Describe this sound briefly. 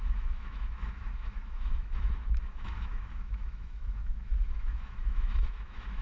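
Wind buffeting a helmet-mounted camera's microphone during a fast mountain bike descent, over a steady hiss of tyres rolling on dry dirt trail, with a few short knocks as the bike hits bumps.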